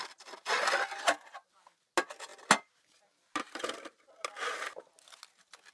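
Camp cookware being handled on a slatted folding table: a metal pan and its lid lifted and set down, a round cutting board and a knife laid out, with scraping and clattering and two sharp clinks about halfway through.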